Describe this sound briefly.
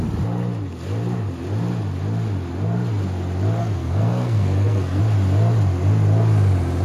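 Sea-Doo jet ski engine running under throttle as the craft is stood up nose-high, with a pulsing, wavering low hum.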